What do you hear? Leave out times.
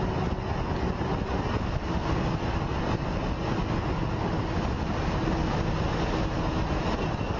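Motorcycle travelling at high speed: a steady rush of wind over the bike-mounted camera's microphone, with the engine running beneath it at an even pitch.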